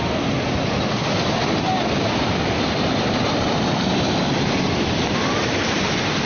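Ocean surf breaking and washing up the beach, a steady rush of waves, with wind on the microphone.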